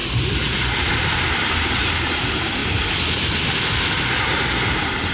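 Small sea waves washing onto the shore: a steady hiss that swells at the start and eases off near the end, over a low rumble of wind on the microphone.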